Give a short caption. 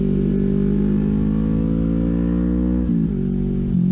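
Kawasaki Vulcan S 650 cc parallel-twin engine running through an aftermarket Delkevic 550 mm slash exhaust, heard from the rider's seat while riding. The engine holds a steady note while cruising.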